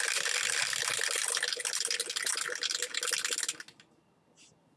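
Two dice rattling rapidly inside a clear plastic dice dome shaken by hand, for about four seconds before stopping abruptly.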